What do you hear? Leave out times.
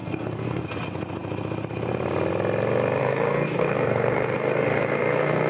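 Harley-Davidson Sportster cafe racer's V-twin engine under way, accelerating.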